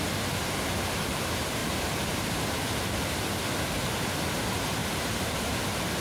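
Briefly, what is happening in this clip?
Mountain waterfall: a steady, even rush of falling water that does not change.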